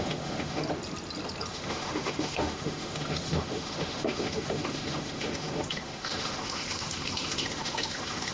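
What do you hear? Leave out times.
Nissan AD fuel pump module being worked up and out of the petrol tank: scattered plastic clicks and knocks, with petrol dripping and trickling back into the tank.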